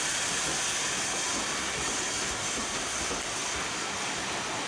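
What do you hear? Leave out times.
Steam tank engine.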